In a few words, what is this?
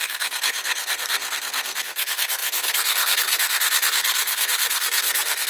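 sandpaper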